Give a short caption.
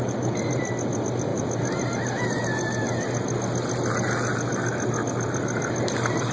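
Steady waterside ambience of water and distant hum.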